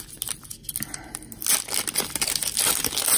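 A foil trading-card pack wrapper being torn open and crinkled by hand: little at first, then a sharp rip under two seconds in, followed by steady crackling and crinkling as the wrapper is peeled back.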